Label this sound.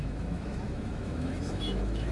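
bus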